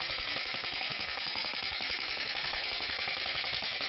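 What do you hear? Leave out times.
APS ASR103 M4 CQB electric blow-back airsoft rifle firing on full auto in rapid bursts.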